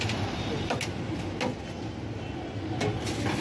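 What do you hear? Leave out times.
Steady street traffic noise.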